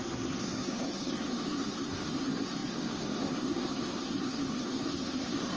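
Air compressor running steadily with a fast, even pulse, supplying a handheld spray gun. The spray gun's air hiss is strongest about the first half-second and comes back near the end as it sprays mist onto the part.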